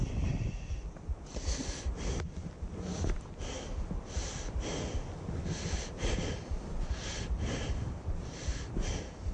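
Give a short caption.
A hiker walking a forest trail.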